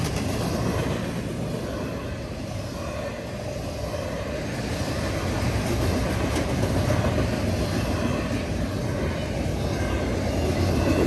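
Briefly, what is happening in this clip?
CSX doublestack intermodal freight train rolling through a grade crossing at speed: a steady rumble with the clatter of steel wheels on the rails as the well cars go by.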